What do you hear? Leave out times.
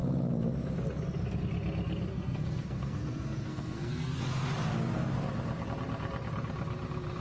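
Tuned cars' engines revving as they pull away.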